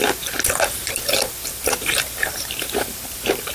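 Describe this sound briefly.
A person chewing raw sea cucumber close to the microphone.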